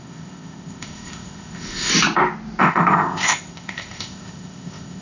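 Handling noise while a spinning reel is reassembled: a short rustle about two seconds in, then a few sharp clicks and knocks as a screwdriver is set down on the countertop and the reel's metal rotor is handled.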